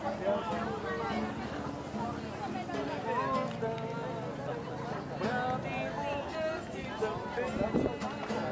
Flexeiras, Ceará, Brazil - Crazy tour guide presents the Flexeiras Beach
Crazy tour guide presents the Flexeiras Beach.